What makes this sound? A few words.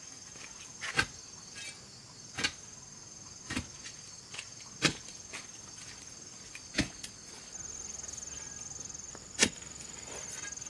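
wood knocking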